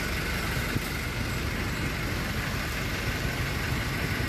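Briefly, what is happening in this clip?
Steady street traffic noise with a low engine hum.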